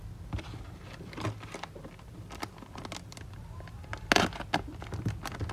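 Light handling noises: scattered soft taps and clicks, with one short, louder rustle about four and a half seconds in.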